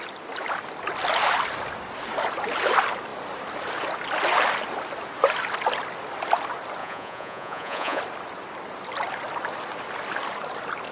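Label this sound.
water waves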